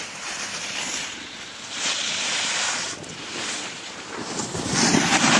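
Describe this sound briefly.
Wind buffeting the microphone and skis scraping over packed snow on a downhill run.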